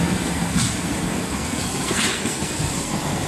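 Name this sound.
freight train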